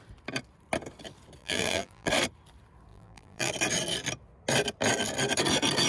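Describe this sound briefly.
A steel chisel scrapes out old mortar pointing along lead step flashing. There is one long continuous scrape.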